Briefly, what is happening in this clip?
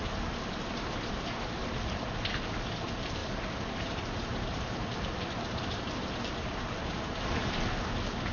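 Heavy rain falling steadily, an even hiss with scattered sharp ticks of single drops striking close by.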